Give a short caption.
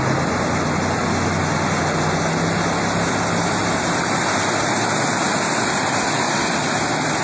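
Steady rushing and splashing of floodwater as cars drive through a flooded street, tyres throwing up spray.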